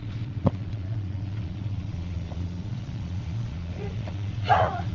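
A stomp-pedal air rocket launcher fired with one sharp thump of the foot pedal, less than a second in, over a steady low hum. Near the end comes a brief voice, then a single loud, sharp thump.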